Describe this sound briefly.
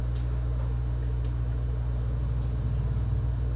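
A steady low mechanical hum.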